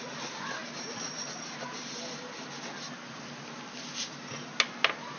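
A wax crayon rubbing faintly back and forth across paper as it shades in a drawing. Two light taps come near the end.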